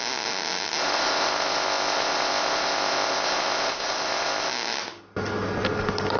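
MIG welding arc from a synergic inverter welder with 0.8 mm wire and argon/18% CO2 on 1 mm steel, a steady hissing crackle that cuts off abruptly about five seconds in; a single sharp click follows near the end.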